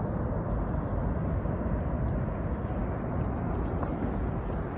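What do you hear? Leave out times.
Snow avalanche coming down a mountainside.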